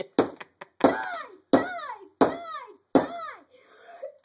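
A hammer striking a Kyocera Loft cell phone on a workbench again and again: sharp knocks, quick at first and then about one every 0.7 seconds. Each knock is followed by a short shout that falls in pitch.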